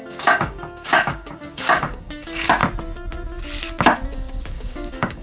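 Knife chopping bell pepper into rings on a cutting board: seven sharp chops at a steady, unhurried pace, with one longer pause before the last.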